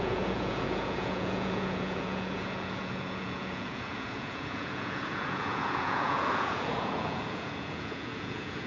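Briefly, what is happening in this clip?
Narrow-gauge diesel-electric locomotives working at full throttle up a long grade as they approach and pass.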